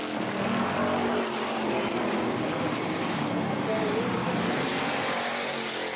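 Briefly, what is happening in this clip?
A field of IMCA Hobby Stock race cars running laps on a dirt oval, their engines rising and falling in pitch as cars come past and fade away.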